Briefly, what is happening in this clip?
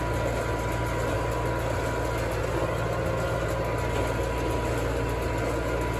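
Tractor engine running steadily with a small-square hay baler working behind it, a steady whine over the engine noise.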